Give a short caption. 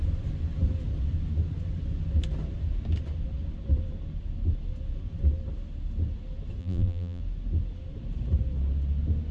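A car driving, with a steady low road rumble.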